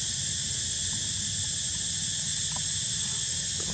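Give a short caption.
A steady, high-pitched insect drone.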